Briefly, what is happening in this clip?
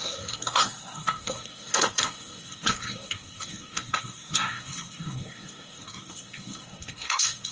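Irregular clicks and knocks of hard plastic parts and a metal screwdriver as an old cassette radio's casing and circuit boards are handled and pried at.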